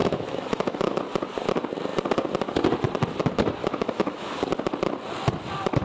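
Fireworks going off in a rapid, continuous barrage of crackling and popping, many sharp small bangs in quick succession as aerial shells and crackle effects burst.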